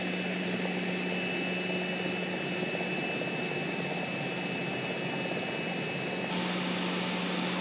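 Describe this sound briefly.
MQ-4C Triton's turbofan engine running as the drone taxis.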